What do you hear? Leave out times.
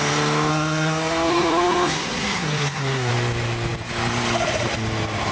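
KTM X-Bow's turbocharged four-cylinder engine at race pace from inside its open cockpit.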